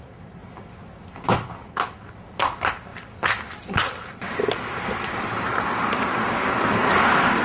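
Six sharp footsteps on hard pavement, about half a second apart. Then a rushing noise swells and cuts off suddenly.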